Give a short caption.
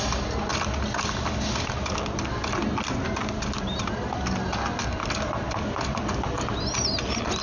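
Pigeons pecking grain from a plastic feeder: a quick, uneven patter of sharp clicks.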